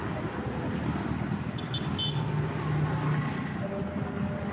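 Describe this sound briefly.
Riding a motorcycle through city traffic.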